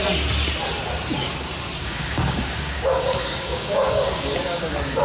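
Indistinct voices of people talking in the background, with a few sharp knocks and a low hum that fades out about half a second in.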